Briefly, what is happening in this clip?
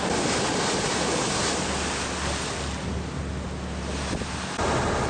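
A motor tour boat under way at speed: a steady low engine drone under the rush of the wake and wind buffeting the microphone.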